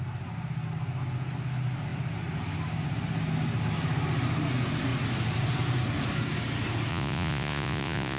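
Diesel locomotive hauling a freight train of tank wagons passing close by, its engine running with a steady low hum. The sound swells as it draws level, with wheel and rail noise building about halfway through.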